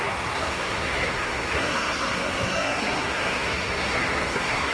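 Steady background din of a large indoor climbing gym, with a few faint, drawn-out high-pitched sounds drifting over it.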